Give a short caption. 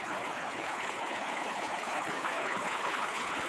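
Floodwater rushing through and over a broken bamboo footbridge: a steady gushing that grows slightly louder.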